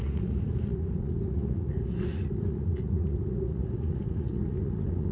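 Steady low rumble and hum of an aerial tramway cabin running up its haul cable, heard from inside the cabin, with a brief faint hiss about two seconds in.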